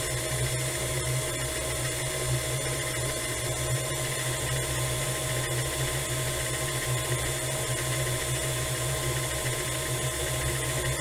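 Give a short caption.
Electric stand mixer running steadily with its flat beater, creaming butter while sugar is added a little at a time.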